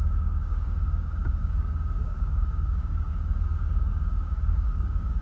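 Boat motor running steadily under a heavy low rumble, with a steady high whine above it.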